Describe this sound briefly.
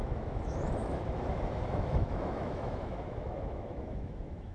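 Wind rushing over an action camera's microphone during a tandem paraglider flight, loud and rising and falling in gusts.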